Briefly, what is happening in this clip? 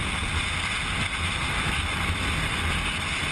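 Steady, loud rush of freefall wind buffeting a skydiver's body-mounted camera.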